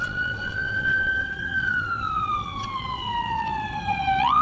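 Emergency vehicle siren wailing, its pitch climbing slowly, falling slowly over a few seconds, then jumping sharply back up near the end. It is heard from inside a car, over the low hum of the cabin.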